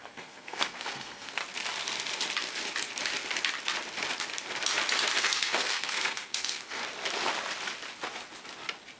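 Crinkling plastic liner bag and Cap'n Crunch Christmas Crunch cereal pouring out of the box, a dense rattling hiss that is loudest about halfway through and fades after about eight seconds, followed by a few lighter clicks.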